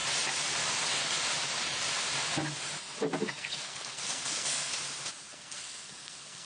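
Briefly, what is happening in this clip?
Beef sizzling on a flat-top steel griddle, a dense steady hiss.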